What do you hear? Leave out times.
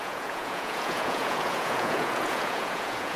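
Waves washing in.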